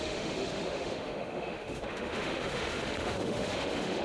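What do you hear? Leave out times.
Airflow buffeting a helmet-mounted camera microphone as a paraglider is winch-towed off the ground and up into the climb: a continuous rushing noise that swells and eases but never lets up.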